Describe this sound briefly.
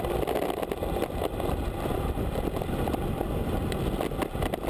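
Wind rushing over a bike-mounted camera's microphone on a fast road-bike descent: a loud, steady rush of air.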